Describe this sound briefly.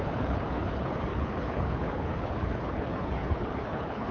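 Steady rushing of a rocky mountain stream running over stones.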